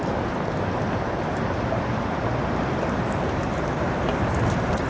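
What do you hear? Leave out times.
Heavy rain mixed with small hail falling on a wooden deck and into standing water: a steady hiss of rain with many scattered sharp ticks of hailstones striking.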